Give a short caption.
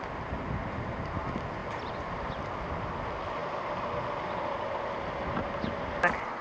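Steady outdoor background noise with a faint hum.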